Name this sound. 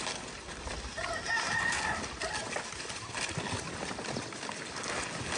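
pigs feeding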